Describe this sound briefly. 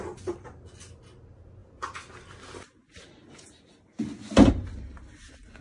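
A few light knocks and clicks over quiet room noise.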